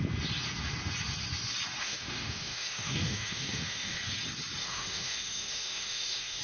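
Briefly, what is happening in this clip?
Oxy-fuel cutting torch hissing steadily as it cuts through steel plate.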